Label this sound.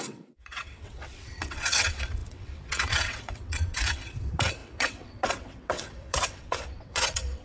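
digging tool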